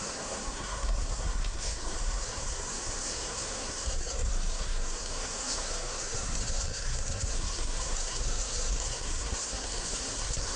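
Ground beef smash burger patty sizzling steadily in hot grease, an even hiss, over a loud, steady low rumble.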